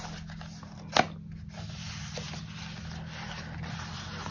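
Pages of a handmade mixed-media art journal turned by hand: faint paper rustling, with one sharp tap about a second in.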